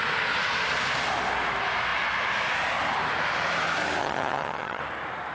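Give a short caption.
Cars driving over a rural level crossing, tyre and engine noise.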